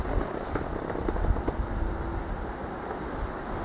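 Steady low background rumble with a faint haze of noise and a few soft ticks.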